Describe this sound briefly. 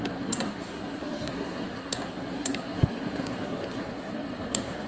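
About ten sharp clicks from a computer keyboard and mouse, spread irregularly, over a steady low background hum.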